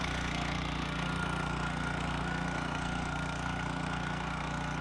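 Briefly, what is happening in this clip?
Small single-cylinder petrol engine (6.5 HP) of a 30-ton log splitter running steadily after an electric start, driving the hydraulic pump.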